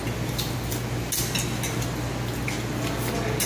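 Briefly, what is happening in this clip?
Spoons and forks clinking now and then against plates and bowls as people eat, a few scattered clicks over a steady low hum.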